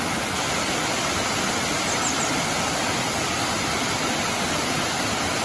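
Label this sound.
waterfall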